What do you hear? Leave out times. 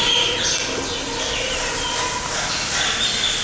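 A chalkboard duster wiping a blackboard in quiet rubbing strokes.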